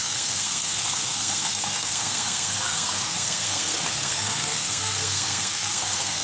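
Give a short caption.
Flour-coated chicken popcorn deep-frying in hot oil: a steady, even sizzle with faint crackles.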